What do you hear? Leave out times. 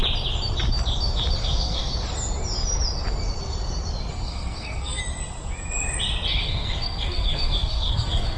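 Songbirds singing in woodland: repeated phrases of quick high notes and short falling note series.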